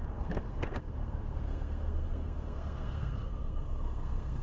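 Steady low rumble of a scooter ride through city traffic, heard from the rider's seat: the scooter's engine and road and wind noise, with passing cars around it. Two short sharp clicks come about half a second and a second in.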